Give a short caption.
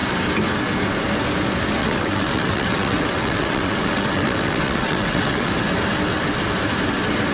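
Farm tractor engine running steadily, a loud, even drone that holds the same pitch throughout.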